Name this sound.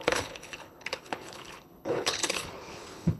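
slot covers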